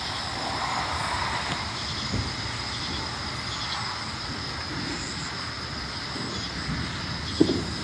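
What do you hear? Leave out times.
Outdoor night ambience.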